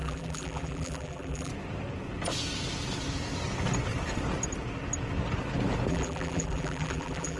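2011 Jeep Liberty driving on a gravel road, heard from inside the cabin: a steady low rumble of tyres and engine, with scattered light clicks and knocks.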